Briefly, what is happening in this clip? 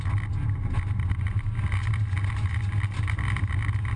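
Rally car's engine running hard under load, heard from inside the cabin as a loud, steady deep drone. Gravel ticks and rattles against the car's body throughout.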